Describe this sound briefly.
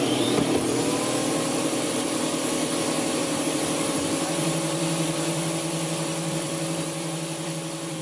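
A grinder spinning a chainsaw-type blade runs steadily inside a box as it shreds a foam Nerf football, with a hiss of foam debris over the motor tone.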